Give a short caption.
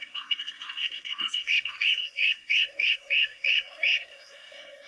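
Blue-tailed bee-eater calling.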